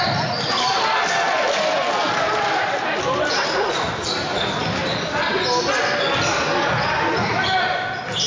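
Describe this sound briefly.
Basketball being dribbled on a hardwood gym floor during play, a run of bounces with echo from a large hall, over indistinct voices of players and spectators.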